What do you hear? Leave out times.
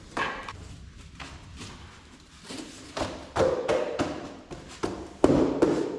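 Thuds and taps of an interlocking laminated floor mat being laid on a concrete floor and its jigsaw edges pressed together by hand.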